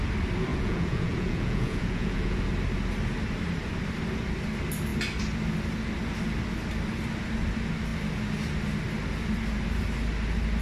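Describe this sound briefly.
Cabin sound of an MAN A95 Euro 6 diesel double-decker bus with a ZF EcoLife six-speed automatic gearbox under way.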